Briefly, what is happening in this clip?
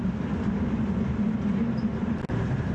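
Tram running along its track, heard from inside the car: a steady rumble of wheels on rails with a few clacks.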